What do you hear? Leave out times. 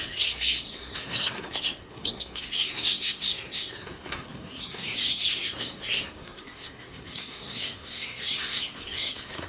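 Canaries singing.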